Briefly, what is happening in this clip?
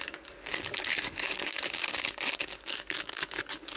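Clear plastic zip bags crinkling and rustling as they are handled.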